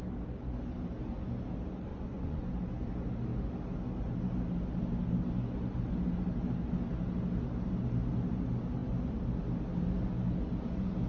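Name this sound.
ship engine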